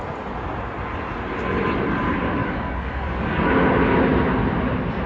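Airbus A350-900's Rolls-Royce Trent XWB turbofan engines at takeoff power as the jet lifts off and climbs out. It is a dense rumble with a faint steady whine, and it grows louder about three and a half seconds in.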